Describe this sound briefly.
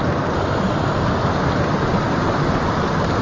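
Small creek's water running, a steady rushing hiss.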